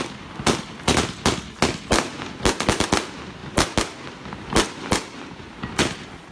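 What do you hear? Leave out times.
Consumer fireworks battery (cake) firing shot after shot.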